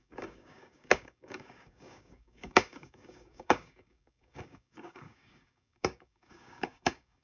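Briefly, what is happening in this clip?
Plastic snap clips of an HP All-in-One 20-C434's back cover clicking into place as the cover is squeezed shut around its edge.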